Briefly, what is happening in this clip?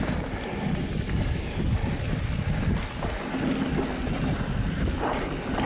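Wind buffeting the camera microphone as a Giant Reign mountain bike rolls down a dirt singletrack, with a steady low rumble of tyres on dirt.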